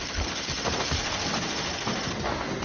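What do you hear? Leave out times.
Rapid gunfire from a film soundtrack: a long run of repeated shots.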